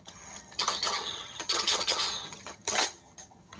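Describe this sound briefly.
Plastic toy blaster being handled and shouldered: a few sharp clicks and knocks of its plastic shell, with rustling of movement between them.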